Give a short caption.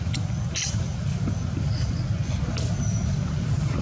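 Steady low wind rumble on the microphone outdoors.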